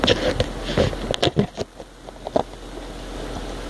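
Handling noise of a phone being set down: a few sharp knocks and rustles against a surface, the loudest about one and a half seconds in, then only faint room noise.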